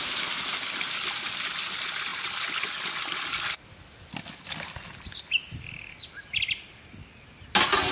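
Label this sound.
water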